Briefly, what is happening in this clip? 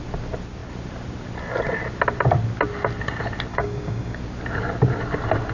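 Light knocks, clicks and rustling of gear being handled aboard a small inflatable boat, in two clusters.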